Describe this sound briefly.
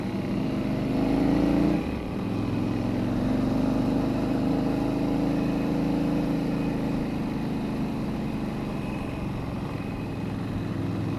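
Motorcycle engine running while riding on a gravel track, its revs rising and falling.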